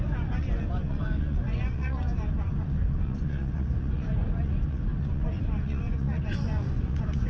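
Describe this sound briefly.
Airliner cabin noise inside an Airbus A319 descending to land: a steady, loud low rumble of engines and airflow.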